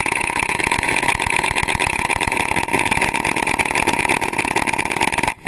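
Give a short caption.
Underwater hydraulic hammer breaker (Stanley) pounding rock, a fast, steady rattle of blows with a few brief breaks.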